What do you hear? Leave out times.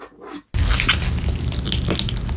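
Wooden spoon scooping and stirring thick curry rice in a ceramic bowl: wet squishing with light clicks of the spoon against the bowl.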